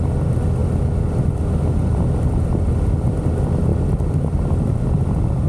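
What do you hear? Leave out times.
Motorcycle engine running steadily under way, mixed with heavy wind rush on the camera's microphone.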